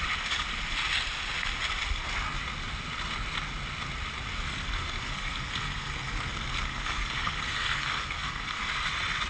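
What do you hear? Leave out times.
Cross-country skis hissing and scraping steadily over groomed snow while being towed along.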